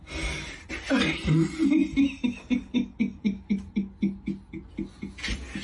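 A person laughing hard in a long, rhythmic run of ha-ha pulses, about five a second, starting about a second in.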